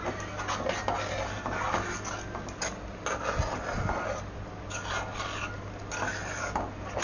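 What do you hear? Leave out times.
A metal spoon stirring and scraping through thick gravy in a pan, with irregular clinks of spoon on pan, as ground coconut paste is mixed into the curry.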